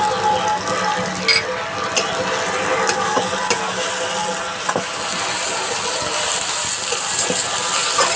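A metal spatula scrapes and clacks against a kadai (wok) while onion, tomato and ground spice paste sizzle in hot oil. The sizzling grows louder in the second half.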